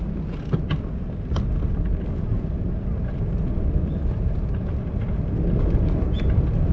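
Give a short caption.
Riding noise heard on a bicycle-mounted action camera: steady wind and road rumble with sharp clicks now and then.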